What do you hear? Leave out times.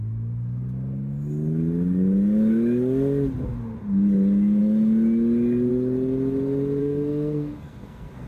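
Supercharged straight-six of a 1998 BMW M Roadster with an Active Autowerke twin-screw supercharger, heard from inside the cabin. It cruises steadily.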